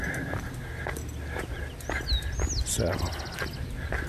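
Footsteps of a walker in running shoes on asphalt, about two steps a second, over low wind rumble on the microphone. A few short high chirps come in about halfway through.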